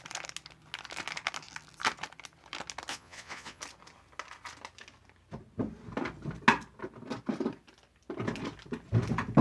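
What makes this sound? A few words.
rustling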